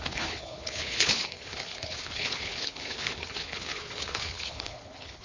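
Plastic sheeting and a tarp rustling and crinkling as they are pushed and brushed against, in irregular bursts, loudest about a second in.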